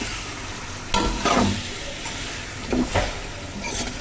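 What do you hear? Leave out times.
Steel spoon stirring chicken pieces frying in a metal pot, scraping and clinking against the pot, with sizzling oil as the chicken is browned.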